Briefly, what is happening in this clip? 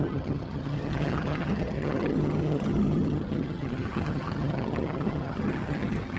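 Quad roller skate wheels rolling on a hardwood rink floor.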